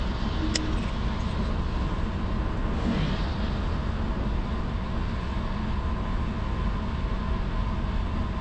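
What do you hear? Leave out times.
Steady tyre and road noise heard from inside the cabin of a Tesla electric car cruising on a snowy highway, a low rumble with no engine note.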